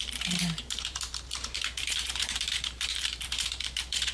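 Fast typing on a computer keyboard: many quick, irregular key clicks with no pause.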